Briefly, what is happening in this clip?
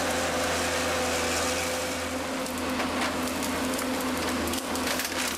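Tracked forestry harvester's engine running steadily under hydraulic load, with wood cracking and splintering as its Log Max harvester head grips and fells small birch stems.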